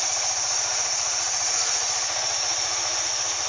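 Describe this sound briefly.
Sawmill band saw running steadily with its blade cutting through wood: a continuous loud, high-pitched whine and hiss.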